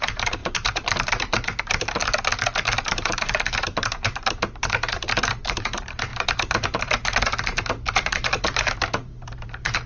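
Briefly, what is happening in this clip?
Continuous touch-typing on a Dell AT101 keyboard with Alps SKCM Black switches that have been click-modded by removing the retaining tabs of the tactile leaves: a dense, rapid stream of sharp key clicks. The typing breaks off for a moment several times.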